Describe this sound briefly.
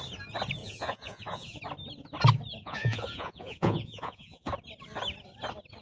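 Chickens clucking, with a steady stream of high chirping and scattered clicks and knocks.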